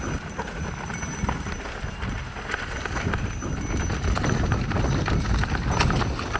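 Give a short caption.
Mountain bike descending a rough, rutted dirt trail: the tyres rumble over the ground and the bike rattles and clatters with many quick knocks as it runs over rocks and bumps.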